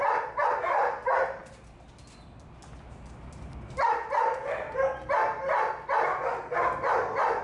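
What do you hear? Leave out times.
A dog barking in a rapid, steady string.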